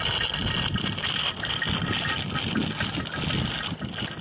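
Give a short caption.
Vacuum oil extractor drawing used engine oil out of a Tecumseh lawnmower engine's sump through a thin tube down the dipstick tube: a steady hiss of air and oil being sucked into the canister, with uneven gurgles.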